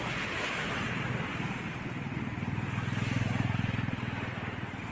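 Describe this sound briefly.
Vehicles driving through a flooded road, their engines running under a steady rushing splash of water.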